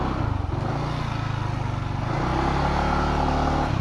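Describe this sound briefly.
Yamaha NMAX 155 scooter's single-cylinder four-stroke engine running at low revs as the scooter creeps along.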